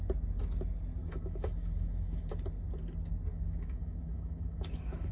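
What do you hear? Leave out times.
Plastic RC truck parts clicking and knocking together as the Traxxas Revo's front skid plate is slid up over the front bulkhead onto its suspension pins. Small irregular clicks throughout.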